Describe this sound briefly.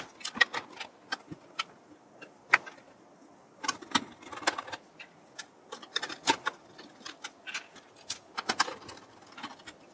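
Irregular small clicks, taps and metallic knocks of a motherboard being set into a steel PC case and screwed down with a screwdriver.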